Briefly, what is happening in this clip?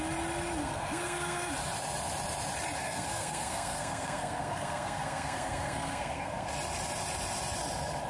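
Electric motors and plastic gearboxes of a radio-controlled excavator whining steadily as it swings and lowers its boom and bucket.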